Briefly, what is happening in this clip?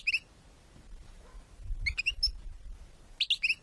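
European goldfinch singing.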